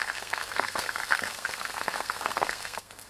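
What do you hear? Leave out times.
Flour-dusted wakasagi smelt frying in oil at 180 °C in a frying pan.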